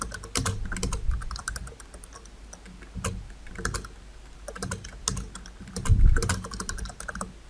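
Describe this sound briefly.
Typing on a computer keyboard: irregular runs of keystroke clicks.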